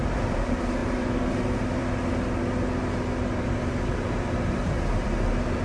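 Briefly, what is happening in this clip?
Diesel engine of a Caterpillar 320C tracked excavator running steadily: a constant drone with a low, steady hum.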